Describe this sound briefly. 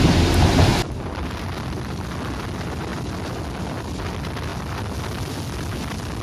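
Tram running along the track: a loud, steady rumble with a low hum.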